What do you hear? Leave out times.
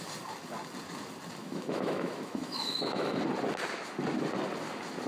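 Soda Bottle fountain firework spraying sparks.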